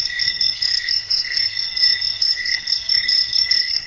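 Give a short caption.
Chorus of night insects chirping steadily.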